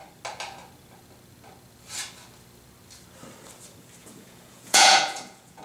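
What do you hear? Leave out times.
Plastic re-breakable practice board cracking apart under hand strikes: four loud, sharp cracks with a short ring, with fainter clacks between them as the board's halves are handled and snapped back together.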